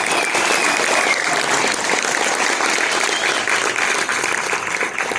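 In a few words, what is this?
audience applause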